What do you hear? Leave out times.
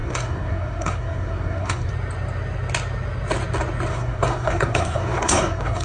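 Irregular small metallic clicks and ticks of thin armature wire being handled, twisted and trimmed with wire cutters.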